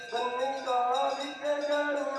Soundscapes > Urban
Sound recorded in India where I explores the loudness produced by human activity, machines and environments in relation with society, religion and traditional culture.